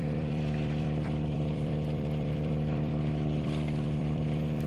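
Homemade snowblower driven by a 240-volt, 5 hp electric motor running steadily, giving a constant hum with a strong low pitch.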